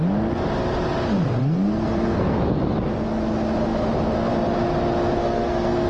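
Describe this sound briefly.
Yamaha GP1800R SVHO jet ski's supercharged four-cylinder engine running at a steady cruise.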